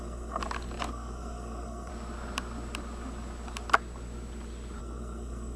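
Steady low hum and hiss with a handful of short, sharp clicks scattered through it, the loudest about three and a half seconds in.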